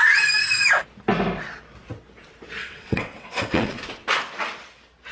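A person screams, high-pitched, for about a second as a frying pan catches fire, and the scream cuts off abruptly. Then comes a scatter of sharp knocks and clatters.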